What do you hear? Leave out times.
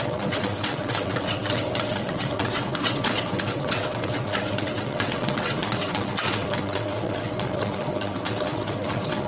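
Commercial spiral dough mixer running: a steady motor hum with a rapid, even clatter as the spiral hook kneads a large batch of bread dough in its steel bowl.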